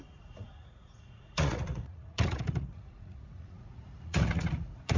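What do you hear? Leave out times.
Cab door of a JCB 3DX backhoe loader being worked open and shut: a series of sharp knocks and slams.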